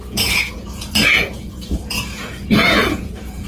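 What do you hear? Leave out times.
Close-up mouth sounds of a person eating.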